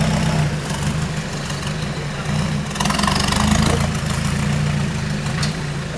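Lifted 4x4 SUV's engine running at low revs as it crawls away over a dirt track, growing fainter. About halfway through there is a brief louder burst of noise, and a single click comes near the end.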